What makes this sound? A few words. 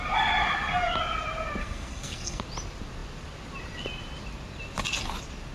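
rooster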